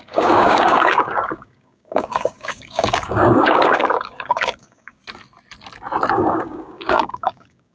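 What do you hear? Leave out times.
Wet red dirt squelching and muddy water sloshing as bare hands squeeze and crumble soaked lumps in a plastic tub.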